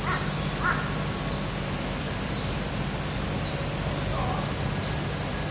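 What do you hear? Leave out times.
Steady high-pitched buzz of insects.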